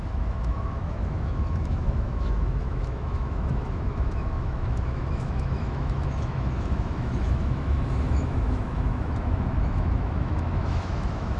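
Steady low rumble of outdoor background noise, uneven and heavy in the bass, with faint scattered ticks above it.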